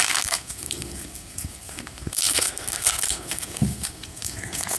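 Foil wrapper of a hockey card pack being torn open and crinkled in the hands, in two crackly bursts: one at the start and one about two and a half seconds in.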